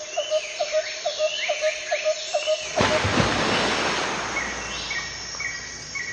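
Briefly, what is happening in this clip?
Several birds chirping and calling over each other.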